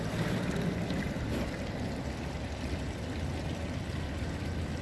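Steady outdoor street ambience: an even hiss over a low hum, with no distinct events.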